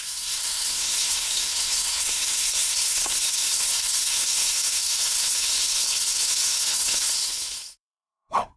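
Dough twists deep-frying in hot oil in a wok: a dense, steady sizzle and crackle of bubbling oil that fades in at the start and cuts off abruptly about a second before the end. A single short tone follows.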